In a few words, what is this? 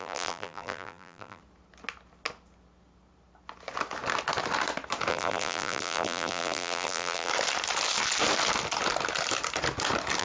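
chip bag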